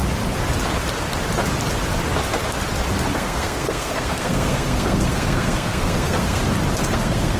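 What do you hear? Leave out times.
Steady heavy rain pattering on a car's windshield, heard from inside the car, with thunder rumbling low throughout.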